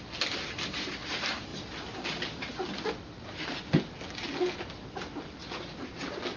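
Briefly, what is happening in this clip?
Newborn Giant Schnauzer puppies making small squeaks and grunts as they nurse, with scratchy rustling of the newspaper bedding in the whelping box.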